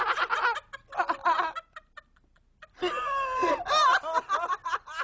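People laughing hard with high, cackling shrieks, in two bursts with a short quiet gap of about a second between them.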